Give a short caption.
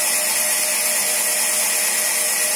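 Large log band saw running steadily while it saws a log lengthwise, a constant machine whine and hiss at an even level.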